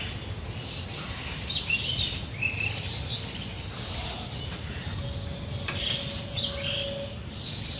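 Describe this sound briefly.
Many small birds chirping and twittering in short high calls, over a low steady rumble.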